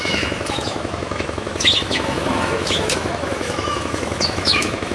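House sparrows chirping faintly at a seed feeder: a scattered series of short, quick chirps over a low steady background noise.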